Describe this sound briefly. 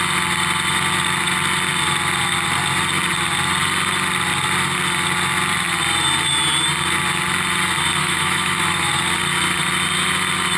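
Quadcopter's electric motors and propellers whirring steadily, heard up close from a camera mounted on the airframe. The pitch wavers slightly up and down as the motors change speed.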